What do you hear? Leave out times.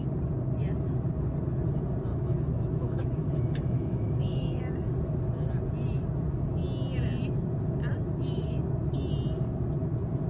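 Airliner cabin noise: a steady low drone throughout, with voices heard in short snatches over it.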